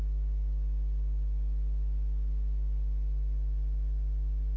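Steady low electrical hum, like mains hum, with fainter higher overtones at an unchanging level.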